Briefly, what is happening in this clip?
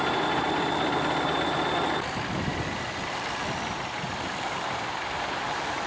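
Kirovets K-700 articulated tractor's diesel engine running while it drives through loose sand.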